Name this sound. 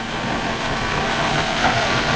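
truck engine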